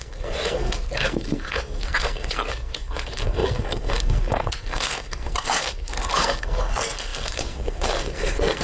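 Close-miked mouth sounds of a person biting and chewing pieces of braised meat: many irregular sharp clicks and crackles of teeth and mouth, with no steady rhythm.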